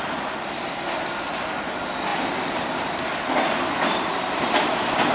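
R46 New York City Subway train pulling into the station past the platform. It gets louder about three and a half seconds in, as the front cars reach the platform, with a few sharp clicks from the wheels.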